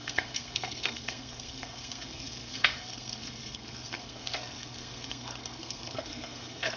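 Food sizzling in a frying pan while a utensil stirs it, with light clicks and one sharper click about three seconds in.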